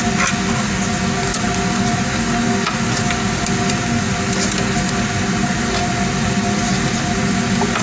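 A steady low machine hum at an even level, with a few faint clicks as hands handle the drain hose.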